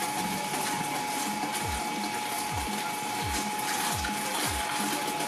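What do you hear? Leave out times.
Twin-shaft shredder running, its cutter discs slowly grinding through a half watermelon.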